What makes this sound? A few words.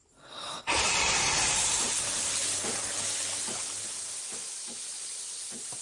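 coffee machine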